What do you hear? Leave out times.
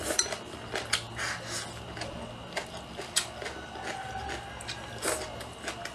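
Close-miked eating sounds: chopsticks clicking against the bowl, with chewing and slurping of food in an irregular run of sharp clicks and wet crackles.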